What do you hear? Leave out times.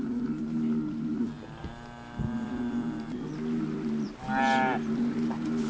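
A herd of cattle mooing.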